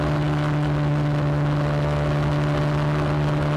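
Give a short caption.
Motorcycle engine pulling at steady revs on an uphill climb, over a rush of wind noise.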